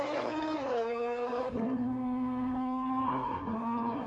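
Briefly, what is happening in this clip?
A man imitating a car engine with his mouth into a microphone, the pitch climbing and dropping in steps like revving through gear shifts.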